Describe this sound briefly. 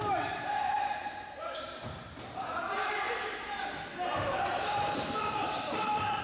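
Indoor basketball game: a basketball bouncing on the hardwood-style gym court amid players' voices calling out, with the echo of a large hall.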